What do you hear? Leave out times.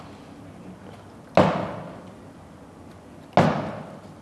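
Three sharp hits.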